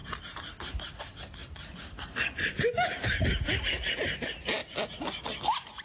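Laughter: rapid, breathy snickering, louder from about two seconds in, with a few short rising squeaks.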